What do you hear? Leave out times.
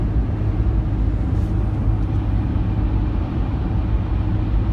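Steady low rumble of tyre and engine noise inside a car's cabin while it drives along a highway.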